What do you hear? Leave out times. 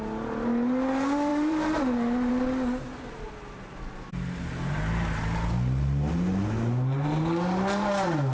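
Nissan GT-R R35's twin-turbo V6 heard from inside the cabin while driving.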